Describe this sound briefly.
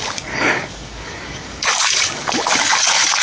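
Water splashing and sloshing in scattered short bursts.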